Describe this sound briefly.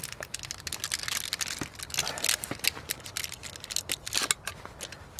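Close handling noise.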